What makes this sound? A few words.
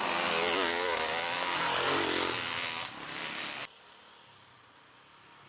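dirt bike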